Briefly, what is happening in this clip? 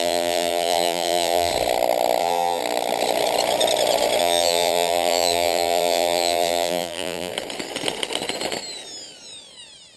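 Electric hand drill with a twist bit boring a hole in a metal bar.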